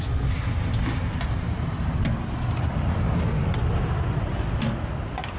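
A steady low rumble with several sharp knocks over it, the loudest a little over two seconds in.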